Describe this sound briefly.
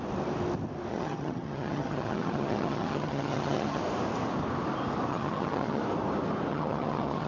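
Road traffic noise with a small truck driving past.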